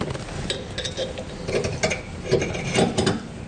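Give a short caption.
Button-head cap screws being started by hand through a steel suspension bracket into frame-rail clips: scattered small metallic clicks and light knocks.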